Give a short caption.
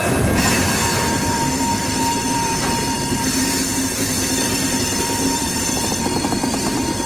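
Slow-moving freight train shoved by a diesel locomotive: car wheels squeal against the rails in several high, steady tones over the rumble of the cars rolling.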